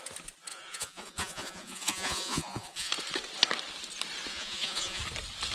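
Mountain bike rolling fast down a dirt forest trail: tyre noise on the loose ground and an irregular run of sharp knocks and rattles from the bike jolting over roots and bumps. A low rumble comes in about five seconds in.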